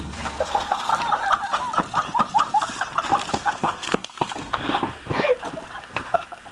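Men laughing hard in a rapid, high-pitched cackling run of short bursts, several a second, with a few breaks.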